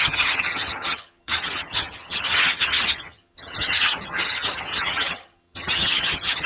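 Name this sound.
air blow gun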